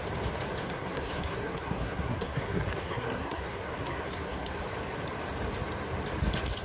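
Handheld Y-peeler scraping the skin off a raw potato, giving many small irregular scratchy clicks over a steady background hum.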